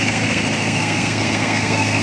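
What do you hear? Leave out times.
Mahindra Yuvo 575 4WD tractor's diesel engine running steadily while it powers a tractor-mounted backhoe, with a faint whine that comes and goes.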